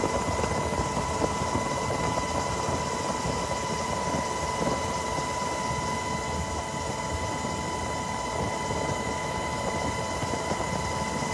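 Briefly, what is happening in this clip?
Helicopter cabin noise heard from inside: the steady din of the rotor and engines, with a steady high-pitched whine over it.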